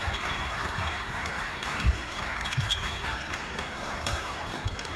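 Badminton doubles rally: several sharp racket strikes on the shuttlecock, with sneakers squeaking on the wooden court floor and voices chattering around the hall.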